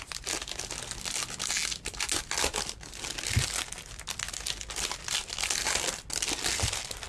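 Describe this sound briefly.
Foil wrappers of 2019 Panini Prizm Baseball card packs crinkling and tearing as they are ripped open by hand, in irregular bursts.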